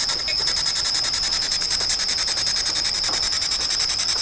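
Crickets trilling at night: one steady high-pitched chirr with a fast, even pulse that never breaks.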